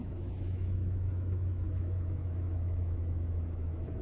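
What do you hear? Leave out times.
Peugeot 206 1.4 petrol heard from inside the cabin while driving: a steady low drivetrain drone with a tonal gear noise over it. This is the noise the car makes when the foot comes off the accelerator, put down to a worn helical gear in the gearbox whose teeth are eaten away.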